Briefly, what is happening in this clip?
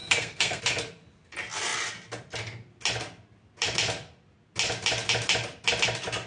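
Olivetti Studio 46 manual typewriter being typed on: runs of rapid key and typebar clacks, broken by short pauses between words.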